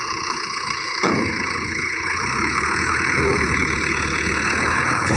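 Mahindra Arjun Novo 605 DI tractor's diesel engine running steadily. A sharp clunk comes about a second in, and another near the end.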